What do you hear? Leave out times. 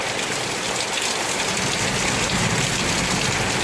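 Heavy rain falling steadily.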